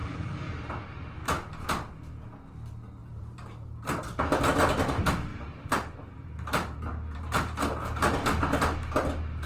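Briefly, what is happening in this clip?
Stern Lightning pinball machine in play: irregular sharp clacks from flippers, ball and playfield targets, over a steady low hum.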